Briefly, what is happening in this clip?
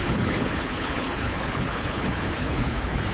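Loaded grain hopper wagons of a long freight train rolling past on the rails: a steady rumble of wheels on track that eases slightly as the last wagon goes by.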